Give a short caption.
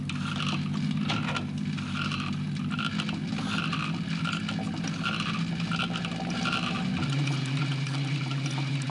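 Techsew 2750 Pro cylinder-arm leather sewing machine, driven by its servo motor, stitching leather at a slow pace.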